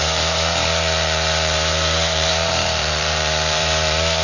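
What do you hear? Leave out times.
Stihl 070 two-stroke chainsaw running hard, ripping lengthwise through a coconut palm log to cut planks.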